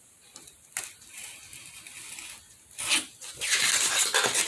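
Hobby knife cutting a piece out of a scrap sheet. A few faint clicks and scrapes come first, then a soft knock, then dense scratchy rasping strokes from about three and a half seconds in.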